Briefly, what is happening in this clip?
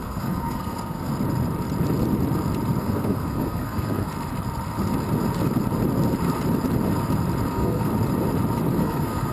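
Wind buffeting and road vibration picked up by a handlebar-mounted GoPro Hero 2 on a moving bicycle.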